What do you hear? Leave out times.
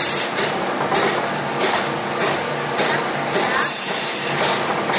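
1910 Allis-Chalmers single-cylinder Corliss steam engine running.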